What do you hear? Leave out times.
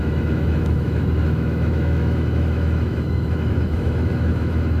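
Alexander Dennis Enviro200 single-deck bus driving at a steady speed, heard from inside the cabin: a steady low engine drone with road and tyre noise.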